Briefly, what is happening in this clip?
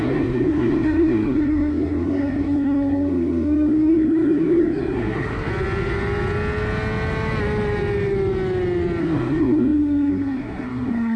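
2007 Suzuki GSX-R750's inline-four engine under way at track speed, heard from on board.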